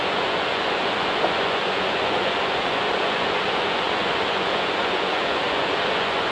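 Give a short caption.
Waterfall cascading over granite ledges: a steady, even rush of falling water that never lets up.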